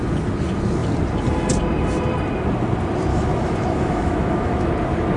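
Steady engine and road noise of a car being driven at low speed.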